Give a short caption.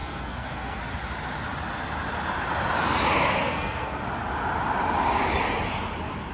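Cars passing by on the street over a steady background traffic rumble. The loudest pass.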